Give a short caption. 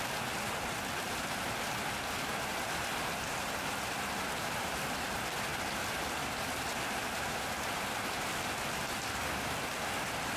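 Steady rain falling on an iron roof and wet paving, a constant hiss with scattered drop ticks.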